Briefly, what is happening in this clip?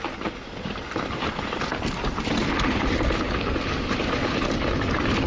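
Mountain bike descending a rough rock trail.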